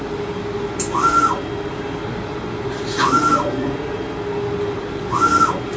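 Mimaki UJF-3042 MkII e UV flatbed printer running a print job: a steady hum, with a short whine that rises and falls three times, about every two seconds, each with a brief hiss, as the print-head carriage makes its passes.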